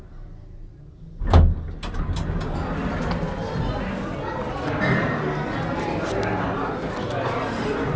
Landstraße, Vienna, Austria - Hotel Lift
Wien, Austria, 22 January, 10:52